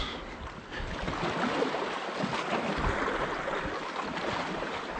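Steady seaside ambience: an even rushing noise that swells about a second in and holds.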